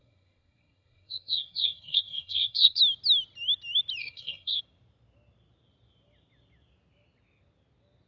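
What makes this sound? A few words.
seed-finch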